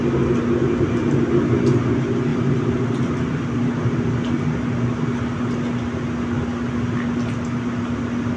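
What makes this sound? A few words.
mechanical hum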